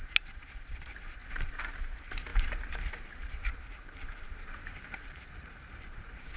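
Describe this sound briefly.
Mountain bike descending a rough dirt trail: wind buffeting the rider's camera microphone over the rumble of tyres on dirt and leaves, with sharp clicks and clatter of the bike jolting over bumps several times.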